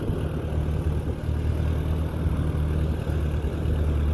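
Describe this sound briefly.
Massey-Harris 20 tractor's four-cylinder engine running steadily as the tractor is driven slowly across grass.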